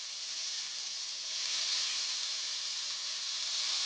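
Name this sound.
frying food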